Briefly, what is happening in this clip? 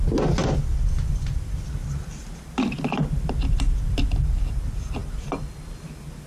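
Scattered light clicks and knocks as a steel chipper blade is handled and hung on a wall pin to check its balance, over a low handling rumble.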